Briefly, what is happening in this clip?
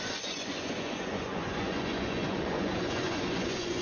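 Freight cars of a CN freight train rolling past on a sharp curve, their wheel flanges squealing in several high, steady tones that come and go over the constant rumble and clatter of the wheels on the rails.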